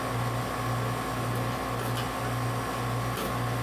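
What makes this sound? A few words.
machine hum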